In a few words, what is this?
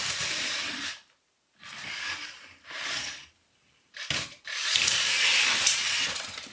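toy robot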